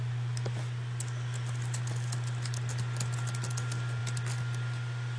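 Typing on a computer keyboard: a quick run of key clicks from about half a second in until near the end, entering a new password. A steady low hum runs underneath.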